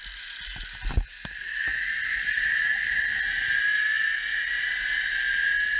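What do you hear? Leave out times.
Zipline trolley pulleys running along the steel cable.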